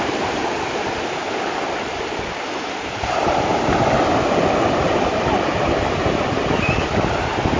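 Ocean surf breaking and foam washing up the sand, swelling louder about three seconds in as a wave crashes.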